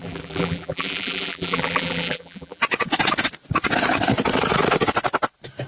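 Hand adze hewing and scraping bark from a log: quick scratchy strokes of steel on wood in two runs, the second louder, then a few scattered knocks after a sudden stop.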